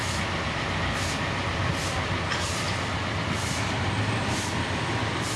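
A truck's engine running steadily, with the swish of stick brooms on wet pavement about once a second.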